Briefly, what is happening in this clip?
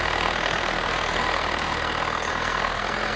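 Vintage tractor engine running steadily at close range as it pulls a mounted plough.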